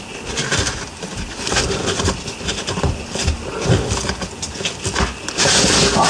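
Small scratches, clicks and rustles of a nylon Maxpedition Micro pouch being handled as fingers pick and pull cut stitching thread out of its seam. The rustling grows denser and louder in the last second and a half.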